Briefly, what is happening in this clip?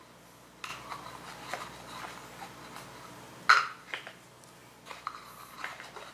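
Plastic Hot Wheels toy track pieces being handled and fitted together on a tile floor: sharp plastic clicks and knocks.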